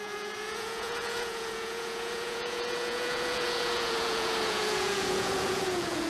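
Mini-hexacopter's electric motors and propellers whining, heard from the onboard camera with rushing wind noise that grows louder as it dives. The motor pitch holds steady, then drops near the end.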